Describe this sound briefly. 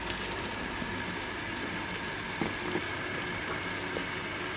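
Tomato sauce with meat patties simmering in a large pot, a steady low bubbling with a few faint ticks.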